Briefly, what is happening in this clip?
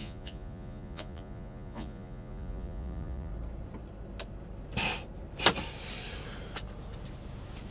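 Timber truck's loader crane handling pine pulpwood.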